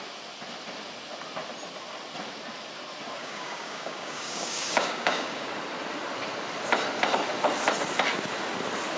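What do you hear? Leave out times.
Kintetsu red-and-white electric commuter train approaching over junction points and running past close by, its sound building up as it nears.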